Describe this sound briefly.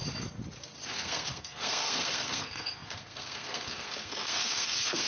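A bundle of steel Bridger 330 body-grip traps clinking and rattling against each other as they are lifted and carried, with plastic wrapping crinkling.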